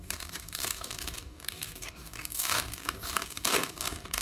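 Foil trading-card pack wrapper crinkling as it is torn open by hand and the cards are pulled out, with the loudest crackles about halfway through and again near the end.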